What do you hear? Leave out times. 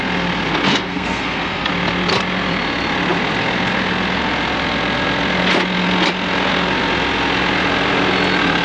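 Terex 760 backhoe loader's diesel engine running steadily as the machine drives down a trailer's steel ramps, with several sharp metal clanks along the way.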